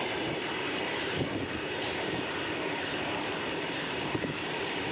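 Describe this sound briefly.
Freight train passing close by: a steady rumble of wagon wheels on the rails, with a few sharp clicks.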